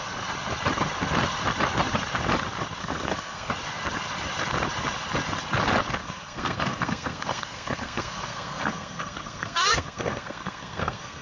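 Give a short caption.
Coach driving at speed on a highway.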